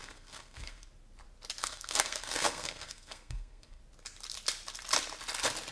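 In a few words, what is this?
foil wrapper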